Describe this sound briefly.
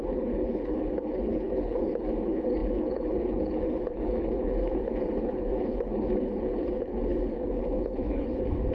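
Steady muffled rumble of a bicycle rolling along asphalt, with wind and road vibration picked up by a camera mounted on the bike.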